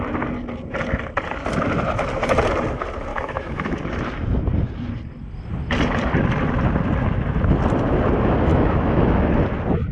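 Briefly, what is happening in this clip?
Hardtail mountain bike riding fast down a dirt bike-park trail: a continuous rumble of the tyres on dirt and the rattle of the unsuspended frame and chain over rough ground, mixed with wind on the microphone. The noise drops away briefly a few times.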